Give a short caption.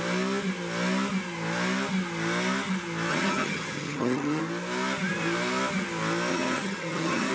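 BMW E46 M3 doing a burnout.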